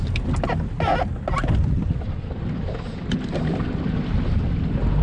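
Low, steady rumble of wind buffeting the microphone, with a few sharp clicks and a short rattle about a second in.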